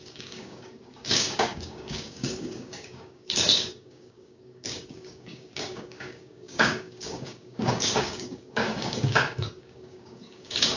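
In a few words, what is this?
plastic toys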